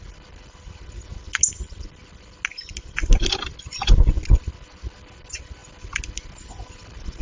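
Hairy woodpecker pecking and scrabbling at a suet log: bursts of knocking and scraping, loudest in the middle. A few sharp, very high bird chips are heard, one short falling note at a time.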